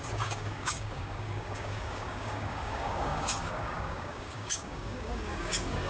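Four sharp, separate small clicks over a steady low hum.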